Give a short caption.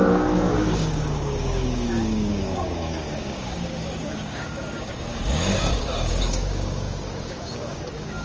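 Sports car engine accelerating down the runway.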